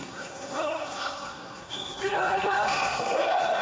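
Basketball players shouting and calling out during a game, loudest in the second half, with a basketball bouncing on a hard court.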